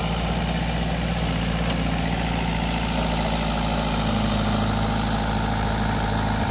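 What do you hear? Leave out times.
Sumitomo S160 mini excavator's diesel engine running steadily as it digs a ditch through wet mud.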